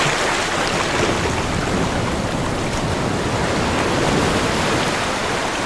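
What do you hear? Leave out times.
A rushing, surf-like noise from the sound installation that swells and ebbs slowly, with a few faint clicks.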